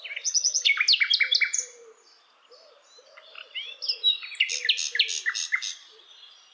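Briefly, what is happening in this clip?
Common nightingale singing: varied, loud phrases that include fast rattling runs of rapidly repeated notes, broken by short pauses and softer, lower notes.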